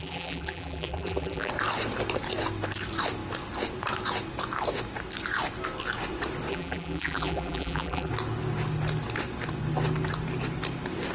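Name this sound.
apple eating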